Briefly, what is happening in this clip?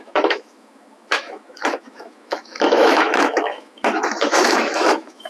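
Black corrugated plastic hose being handled: irregular crackling, scraping and knocking as it is uncoiled and moved across a table, in two spells.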